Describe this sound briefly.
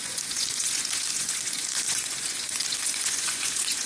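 Cubes of pork frying in their own rendered fat in a nonstick pan: a steady sizzle with fine crackles as the pieces are turned with a spatula, the fat cooking out so that the meat browns crisp.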